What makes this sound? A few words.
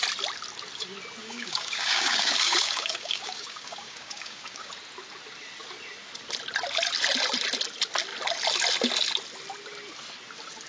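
water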